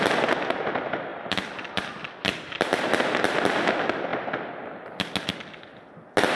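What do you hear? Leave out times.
Fireworks going off in rapid succession.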